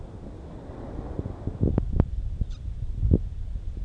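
Low rumbling noise of wind and handling on a camcorder microphone, with two sharp knocks about two seconds in, a louder thud a little past three seconds and a faint high chirp between them.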